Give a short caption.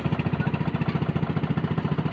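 Boat engine running steadily close by, a constant drone with a strong low hum.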